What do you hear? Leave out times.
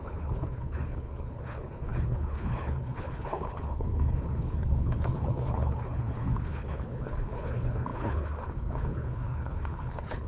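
Wind rumbling on a phone's microphone over water sloshing and splashing around a small boat.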